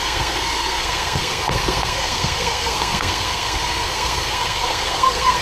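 Steady outdoor background hiss with a sharp click a little under one and a half seconds in and a fainter click about a second and a half later.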